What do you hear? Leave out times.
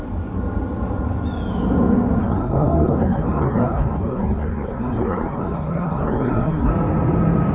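Crickets chirping in a steady, regular pulse.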